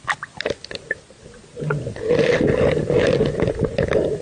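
A few sharp knocks and clicks from handling the camera, then from about two seconds in a dense, muffled sloshing and gurgling of water around the microphone as the camera goes underwater.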